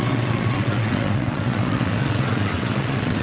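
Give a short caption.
Engines of a line of ATVs (four-wheelers) running as they roll slowly past in procession, a steady low hum, with people's voices mixed in.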